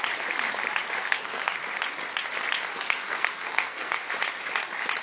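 Large hall audience applauding loudly after a speech, a dense mass of claps.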